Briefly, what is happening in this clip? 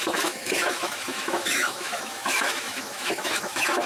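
Wooden spatula stirring fried goja pieces through sugar syrup in a pan.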